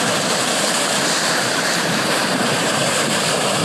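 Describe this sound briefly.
Ocean surf breaking and washing up the sand and over a boulder at the shoreline, a steady rushing wash of water, with wind buffeting the microphone.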